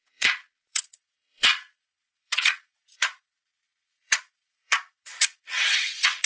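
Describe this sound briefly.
Small magnetic balls clicking and snapping together as blocks of them are joined into bars and pressed into sheets: many sharp clicks, often in quick clusters, with short stretches of rattling as the balls shift against one another.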